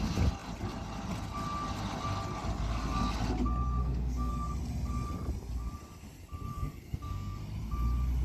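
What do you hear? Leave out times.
Case 721 wheel loader's diesel engine running under load.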